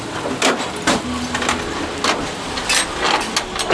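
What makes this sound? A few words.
knocking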